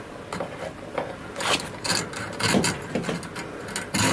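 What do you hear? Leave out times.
Metal hand tools scraping, rubbing and clicking on the rusty iron burner of an antique gas heater.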